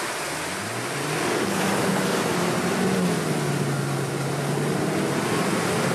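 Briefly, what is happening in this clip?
Land Rover Defender engine revving as it wades through deep muddy water.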